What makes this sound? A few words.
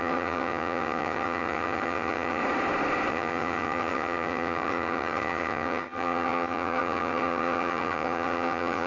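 metal lathe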